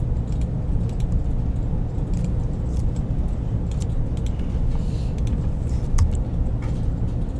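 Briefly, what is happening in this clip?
Scattered clicks of computer keyboard keys and a mouse, sparse and irregular, over a steady low hum.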